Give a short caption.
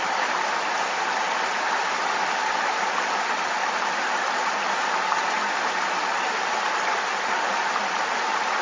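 Shallow stream running over stones: a steady, even rush of water.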